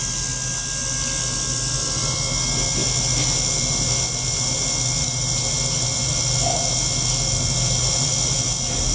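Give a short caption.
An ultrasonic cleaning tank running with a small pump circulating its water: a steady mechanical hum with a high hiss.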